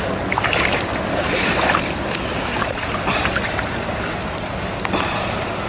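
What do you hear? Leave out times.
River water lapping and splashing at the bank, with several small irregular splashes over a steady rushing background.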